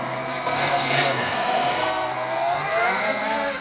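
Two-stroke petrol engine of an RC race boat running at speed, a high engine note whose pitch climbs and then drops away near the end.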